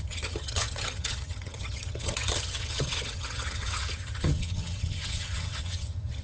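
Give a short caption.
Clear plastic shrink wrap being torn and crinkled off a small cardboard box by hand, a dense irregular crackling.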